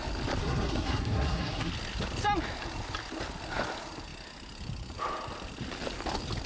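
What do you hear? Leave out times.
Mountain bike descending a dirt forest trail.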